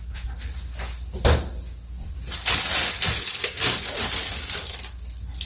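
A sharp knock about one and a half seconds in, then a plastic zip-top bag crinkling and rustling as it is handled.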